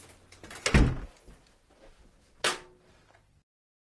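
A heavy thump about a second in, followed by a sharper knock near three seconds, in a small room; then the sound cuts out completely.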